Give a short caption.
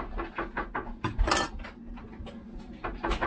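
A small metal strainer clinking and knocking against a shaker cup while lemon juice is strained of its seeds, in a run of short sharp clicks.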